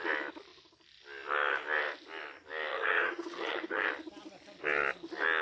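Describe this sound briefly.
Indian bullfrogs croaking.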